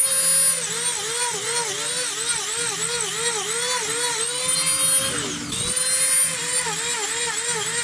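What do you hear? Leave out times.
Rotary tool spinning a concave eye cutter into wood.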